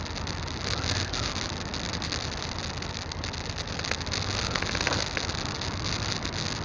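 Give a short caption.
Motorcycle riding along a loose gravel road: its engine runs steadily under a continuous hiss of tyres on gravel and wind noise.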